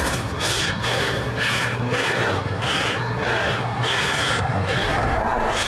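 A man panting hard, short rasping breaths in and out about twice a second. A low rumble comes up near the end.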